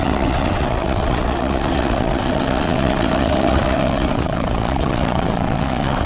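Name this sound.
helicopter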